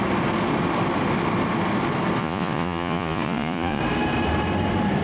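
SEPTA Market-Frankford Line train running beside the platform: a steady rumble, with a whine that rises gently in pitch near the end.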